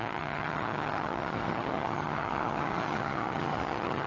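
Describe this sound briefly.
Steady motorway traffic: tyre noise of lorries and cars passing below, with a steady hum from a passing vehicle now and then.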